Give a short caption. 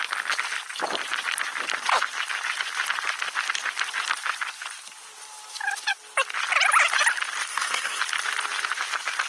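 A chorus of frogs: many overlapping, fast clicking and rattling calls.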